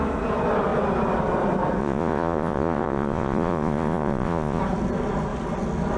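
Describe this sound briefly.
Jet airliner passing low overhead, its loud engine noise steady, with several tones sliding slowly downward as it goes by.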